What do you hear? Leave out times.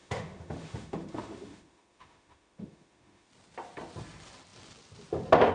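A loose wooden board knocking and scraping against a timber post and the wooden stair as it is worked into a gap. The knocks come irregularly.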